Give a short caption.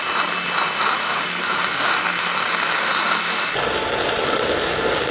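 Steady crackling of a 6010 stick-welding arc running an open root pass up a small steel pipe, a sound the welder took to mean the root went in well.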